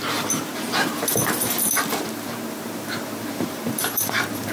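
Two puppies play-fighting, with small whines and panting as they scuffle. A couple of sharp clicks stand out, about two seconds and four seconds in.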